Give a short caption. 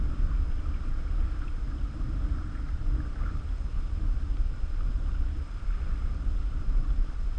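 Wind buffeting the camera microphone with a heavy, steady low rumble, over water splashing and slapping against a canoe's hull as it is paddled through choppy lake water.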